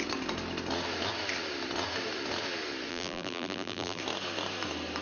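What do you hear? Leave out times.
Oleo-Mac two-stroke chainsaw starting on a pull of the starter cord and running, revving up and down again and again.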